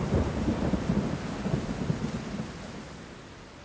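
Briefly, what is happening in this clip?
Thunderstorm.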